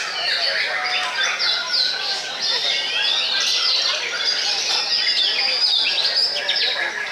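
White-rumped shamas singing: a dense, unbroken run of overlapping whistles, quick rising and falling glides and trills, as several caged contest birds sing at once.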